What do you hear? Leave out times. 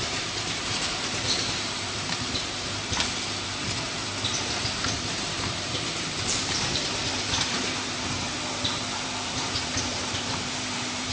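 Pneumatically driven automatic bottle filling and capping line running: a steady high hiss with scattered small clicks and knocks from the machinery.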